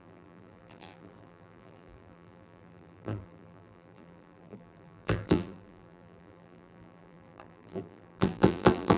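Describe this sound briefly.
A soft-faced mallet tapping wooden pieces into place on a square IKEA LACK table leg. It comes in several bursts of quick blows, with pauses between them.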